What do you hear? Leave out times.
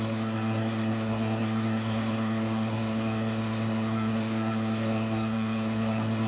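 Hematocrit centrifuge running steadily at speed, its motor driven through a rebuilt thyristor-and-DIAC speed regulator: a constant hum and whine that holds one pitch throughout.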